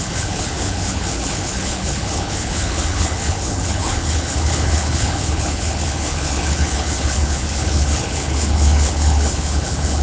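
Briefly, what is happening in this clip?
Steady low rumble that wavers in strength, with a faint hiss above it; no distinct event.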